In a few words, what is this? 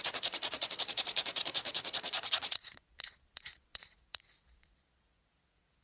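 sandpaper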